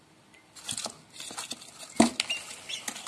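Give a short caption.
A newly hatched duckling, wet and half still in its eggshell, flailing on cardboard.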